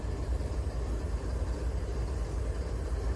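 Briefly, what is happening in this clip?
GE diesel-electric locomotives idling: a steady, low engine rumble.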